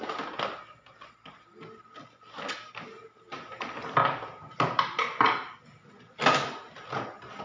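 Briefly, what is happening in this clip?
The hard plastic rear cover of a CRT television being worked loose and slid off the chassis: irregular knocks, clacks and scrapes of plastic.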